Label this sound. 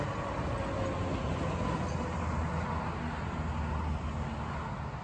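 truck air horn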